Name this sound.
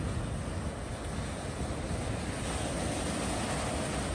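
ocean waves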